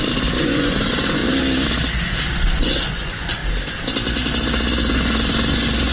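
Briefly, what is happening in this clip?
Two-stroke Husqvarna WR250 enduro motorcycle ridden off-road, its engine revving up and falling back again and again as the rider works the throttle.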